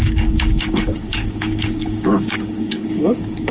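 Irregular light clicks and ticks, several a second, from a baitcasting rod and reel being handled while a lure snagged in rocks is jiggled to pop it loose, over a steady low hum.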